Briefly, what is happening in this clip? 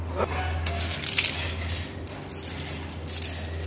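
Clear plastic packaging crinkling and rustling in irregular bursts as it is handled and torn open to take out a novelty shocking pen.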